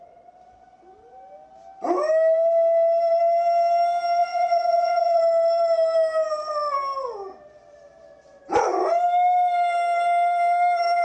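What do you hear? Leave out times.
Old English Sheepdog howling.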